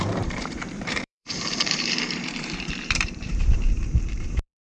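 Battery-powered Trackmaster toy train running on plastic track: a motor whir with a busy rattle of wheels and plastic, and a heavier rumble near the end. The sound drops out to silence twice for a moment.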